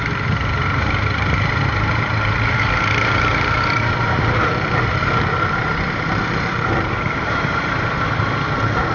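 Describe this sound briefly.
Motorcycle riding noise: a steady rush of wind over the rider's microphone with the engine and surrounding traffic rumbling underneath.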